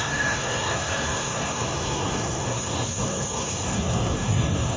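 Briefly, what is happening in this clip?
Airbus A320 jet engines at takeoff thrust on the takeoff roll.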